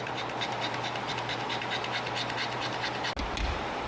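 Quick, even soft ticking, about six a second, from a Boston terrier mother and her newborn puppy nursing at her belly. Near the end the ticking breaks off and there is one dull thump.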